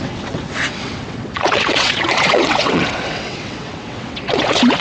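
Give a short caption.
A hooked bluefish splashing at the surface close to a canoe.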